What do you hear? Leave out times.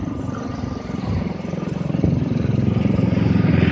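Diesel-electric locomotive hauling a freight train towards the listener.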